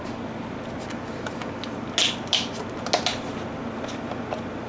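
A few short, sharp clicks and scuffs from objects being handled on a tabletop, bunched about two to three seconds in.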